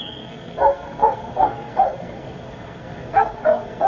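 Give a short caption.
A dog barking about a dozen times in short, irregular bursts over a steady background hum.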